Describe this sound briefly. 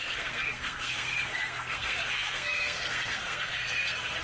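A flock of gulls calling: many short, overlapping squawks throughout, over a steady low hum.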